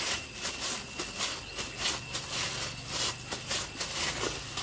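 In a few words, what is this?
plastic gloves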